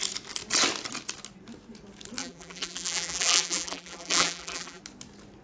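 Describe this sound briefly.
Foil trading-card packs (2023 Topps Chrome Platinum) crinkling and tearing as they are ripped open and handled.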